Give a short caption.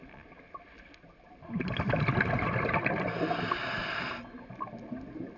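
Scuba diver breathing through a regulator underwater.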